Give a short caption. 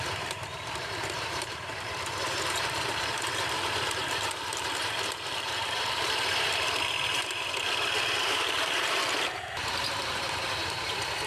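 Heng Long 1:16 RC Tiger I tank driving over dirt and wooden slats, with its drive motors and gearboxes whirring steadily and its tracks rattling.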